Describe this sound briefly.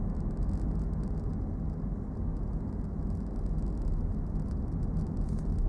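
Car cabin noise while driving in town traffic: steady low engine and road rumble heard from inside the car, with tyres running on a wet road.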